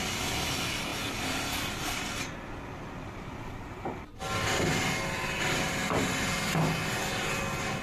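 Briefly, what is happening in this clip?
Corded electric drill running and boring into a small wooden block.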